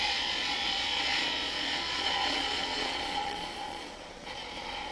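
A Record Power 3/8-inch high-speed-steel spindle gouge cutting along a spinning wooden spindle on a lathe, a steady hiss of the shaving cut with the bevel rubbing. The hiss tapers off about four seconds in as the tool reaches the point of the cone.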